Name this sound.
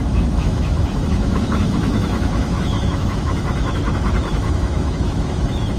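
dog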